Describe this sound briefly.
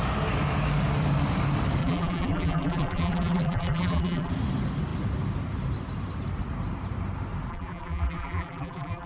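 Road traffic running steadily.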